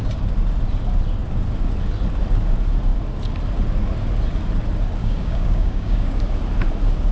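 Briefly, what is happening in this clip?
Steady low rumble of a bicycle being ridden over brick paving: tyre noise and wind on the microphone, with a few faint ticks.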